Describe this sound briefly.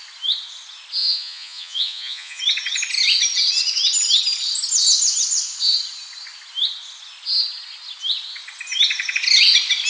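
Birds chirping and singing.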